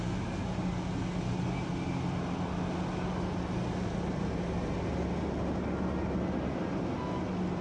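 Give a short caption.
Heavy diesel engines of a Caterpillar excavator and haul truck running.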